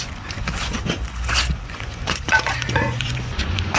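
An axe splitting firewood into kindling on a chopping block: two sharp chops about a second and a half apart, with lighter knocks and the clatter of split pieces between them.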